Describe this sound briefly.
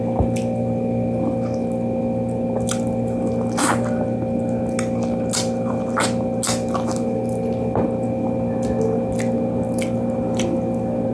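Close-up eating sounds: quiet chewing and small sharp mouth and finger clicks as food is picked at and eaten.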